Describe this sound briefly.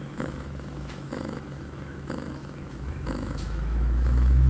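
Ragdoll queen in heat purring steadily close to the microphone.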